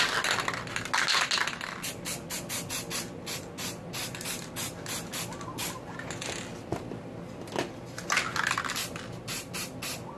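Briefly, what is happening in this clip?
Aerosol spray paint can hissing in bursts.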